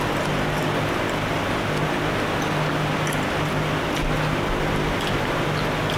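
Metal spoon and fork on a ceramic plate: a few faint, scattered clicks over a steady low hum and room hiss.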